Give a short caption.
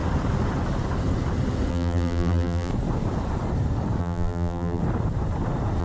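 Wind rumbling over the microphone of a camera riding on a moving motorcycle, with engine and road noise underneath.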